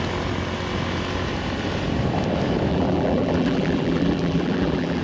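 Honda CB150 motorbike engine running at a steady speed while riding, with heavy wind rush over the helmet-mounted microphone that swells a little midway.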